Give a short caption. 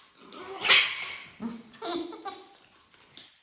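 Macaws and a cockatoo picking and cracking seed from a metal tray: a constant scatter of small clicks and taps.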